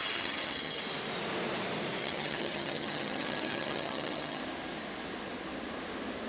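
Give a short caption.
Twin-engine widebody jet airliner on final approach with its landing gear down.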